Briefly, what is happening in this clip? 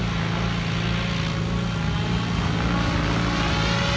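XLPower radio-controlled helicopter flying F3C precision manoeuvres: the rotor and motor give a steady drone whose tone sweeps up and down as the helicopter moves about the sky.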